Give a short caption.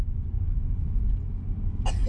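Steady low road and engine rumble inside the cabin of a 2022 Mitsubishi Xpander CVT coasting downhill in DS, its engine braking the car.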